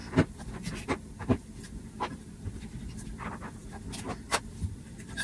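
Hands folding and pinning a knit fabric hem: faint rustling of the cloth with scattered small clicks and taps.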